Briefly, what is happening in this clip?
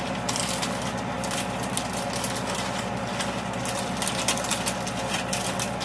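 Plastic bags of shredded cheese crinkling and rustling, with many small crackles and clicks, as cheese is shaken out of them.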